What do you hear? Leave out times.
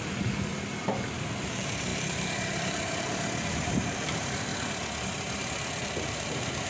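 Honda Mobilio's engine idling steadily, heard with the bonnet being opened.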